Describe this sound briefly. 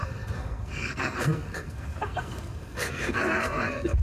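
A man breathing hard in short, strained breaths, some half-voiced, over a steady low rumble.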